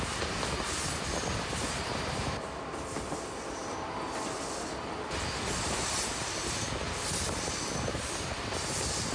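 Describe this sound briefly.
Passenger carriages of a steam-hauled train running over the rails on a curve: a steady rumble of wheels on track, with thin high wheel-flange squeals that come and go.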